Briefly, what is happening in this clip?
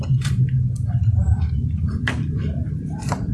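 Irregular small clicks and knocks of hands handling plastic parts and wiring behind a car headlight while pulling off the headlamp's rubber dust cover, over a steady low hum.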